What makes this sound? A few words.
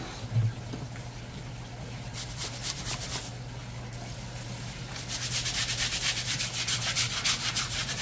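scraping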